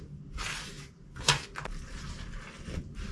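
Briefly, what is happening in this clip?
A hand mixing chapati dough, flour and water, in a plastic basin.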